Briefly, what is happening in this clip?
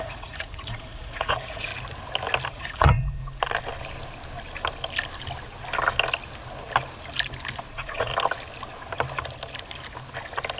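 Kayak paddle dipping into calm water.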